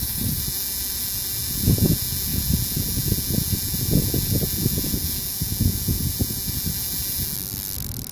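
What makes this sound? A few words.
spark plug tester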